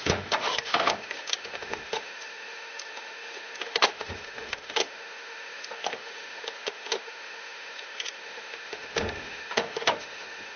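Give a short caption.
Wooden boards being handled on a work bench: scattered knocks and clatter.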